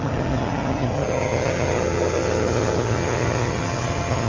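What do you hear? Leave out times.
Honda CBR250RR engine running hard at high revs on a race track.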